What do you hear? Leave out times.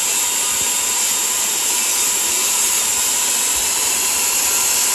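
High-speed rotary carving tool grinding walrus ivory, a loud high whine with hiss.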